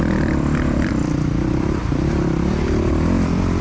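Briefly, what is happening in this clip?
250cc off-road racing dirt bike engine running hard under load, heard close up from a camera on the bike or rider, its pitch wavering up and down as the throttle is worked, with a few brief knocks.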